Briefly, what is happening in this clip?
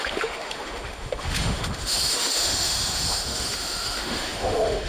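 Small sea waves lapping and splashing around a wader in shallow water, with wind buffeting the microphone.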